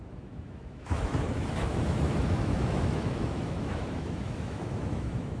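A sea wave breaking on the beach, hitting suddenly about half a second in, then washing up the sand and slowly fading.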